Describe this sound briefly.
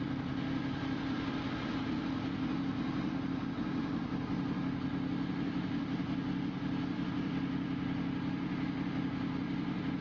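Honda VFR800 Interceptor's V4 engine idling steadily, with no revving.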